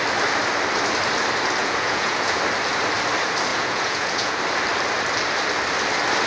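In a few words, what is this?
rain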